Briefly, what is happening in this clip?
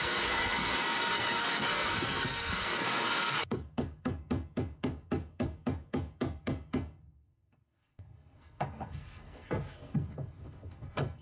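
A wet/dry shop vacuum running steadily.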